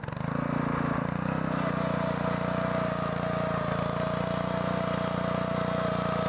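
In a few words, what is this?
walk-behind tractor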